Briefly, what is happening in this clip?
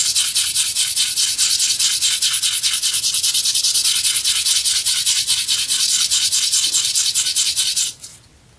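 Brass level plate being rubbed by hand on 1200-grit wet and dry sandpaper.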